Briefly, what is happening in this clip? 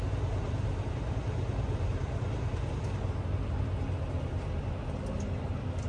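Semi truck cruising, heard from inside the cab: a steady low engine and road rumble with a constant hum that does not change pitch.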